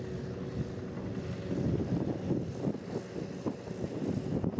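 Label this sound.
tractor engine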